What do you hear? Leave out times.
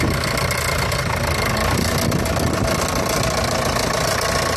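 Diesel engine of a vintage Fordson Dexta tractor running steadily.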